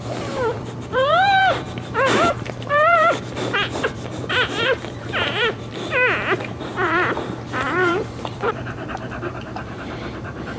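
Newborn Boxer puppies squealing and whimpering: a dozen or so short, high cries that rise and fall, as the mother licks them. For the last couple of seconds the cries stop and the mother Boxer pants quietly.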